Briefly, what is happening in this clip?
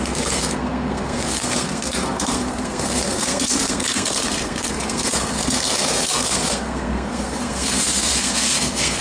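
Clear plastic wrap stretched over a tub of clear glitter slime crinkling and crackling as it is pressed.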